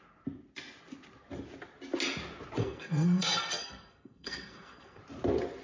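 Steel tire irons clinking and scraping against a dirt-bike wheel's rim as a bead-lock insert is worked in under the tire bead: a series of sharp metallic clinks, the loudest about three seconds in.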